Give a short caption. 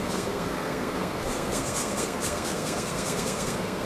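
Paintbrush scrubbing and dabbing paint onto a painting surface.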